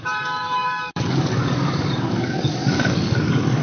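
Motorcycle engine and street traffic running steadily during a ride, with a vehicle horn sounding once for about a second near the start, while the engine noise cuts out abruptly.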